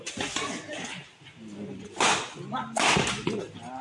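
Badminton racquets striking a shuttlecock in a doubles rally: a few sharp cracks, the loudest two about a second apart in the second half, with voices in the background.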